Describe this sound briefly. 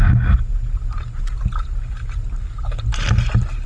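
Shallow stream water splashing and gurgling against a GoPro Hero3 in its waterproof housing as a dog wades through it, muffled with a heavy low rumble. Later the camera dips under the surface and the sound turns to a busier underwater bubbling and gurgling.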